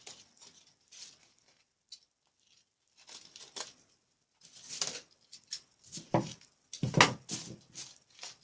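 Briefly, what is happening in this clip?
A bicycle saddle's old cover being opened at its seam and pulled off the foam: irregular rustling, rubbing and tearing, with handling knocks.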